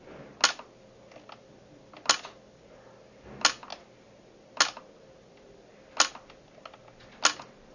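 Ellex Ultra Q Reflex YAG laser firing single shots: six sharp clicks about 1 to 1.5 seconds apart. Each click is a pulse vaporizing part of a vitreous floater (a Weiss ring) in the eye.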